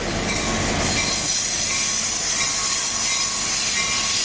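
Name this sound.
train horn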